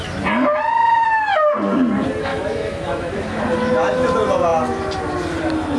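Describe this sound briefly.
Cattle mooing: several calls one after another.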